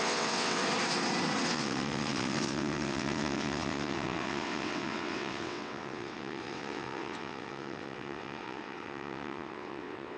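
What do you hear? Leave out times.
Rolls-Royce Tay turbofans of a twin rear-engined Fokker jetliner at approach power, passing overhead on final approach with gear down.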